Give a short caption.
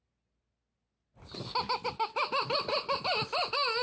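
Rubber chicken squeaky toy squawking as it is squeezed. A short squeak comes first.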